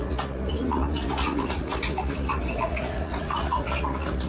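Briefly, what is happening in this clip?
A spoon stirring in a ceramic mug, making light, irregular ticks and small clinks, over a low steady room hum.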